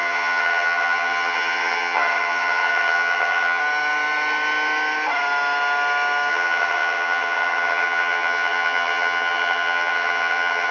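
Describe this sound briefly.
Ferrari Formula 1 V10 engine at full throttle.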